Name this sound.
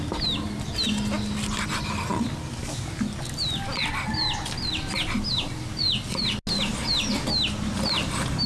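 chicken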